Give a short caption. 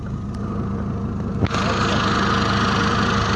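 Car engine running steadily at low revs as the car drives slowly over a rough dirt track.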